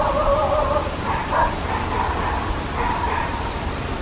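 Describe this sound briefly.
An animal calling.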